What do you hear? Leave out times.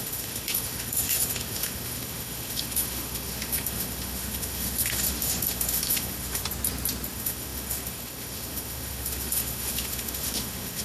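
Small dog chewing a raw chicken foot, crunching through the bones: irregular sharp crunches and clicks, a few louder snaps among them.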